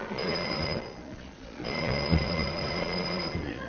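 Telephone ringing twice, a short ring and then a longer one.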